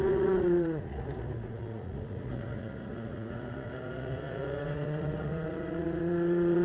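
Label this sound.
kart engine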